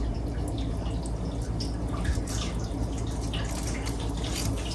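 Sharp knife slicing through juicy roast pork: faint, irregular wet clicks and ticks over a low steady hum.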